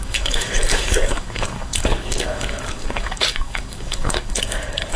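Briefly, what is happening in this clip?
Close-up eating sounds: biting, crunching and chewing on pieces of meat picked up by hand, a run of short wet clicks and smacks.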